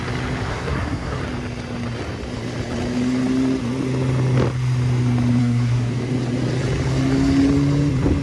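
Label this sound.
motorcycle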